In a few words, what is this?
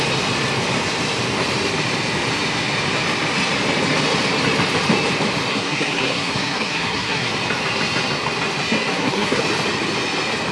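diesel locomotive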